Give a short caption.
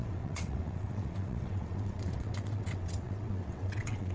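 Eggs being cracked open by hand: scattered sharp taps and shell cracks, about eight to ten in all, over a steady low hum.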